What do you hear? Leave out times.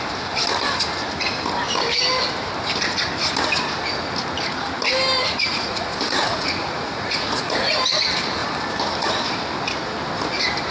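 Tennis balls struck by rackets and bouncing on a hard court.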